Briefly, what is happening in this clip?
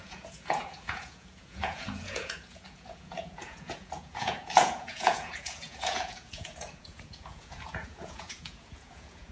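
A Doberman chewing and licking a whole raw tilapia: wet smacking and slurping broken by irregular sharp crunches, on and off throughout.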